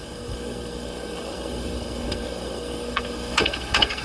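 A faint steady hum, then from about three seconds in a run of sharp knocks on wood, a few a second, from hand-tool work on a wooden sled.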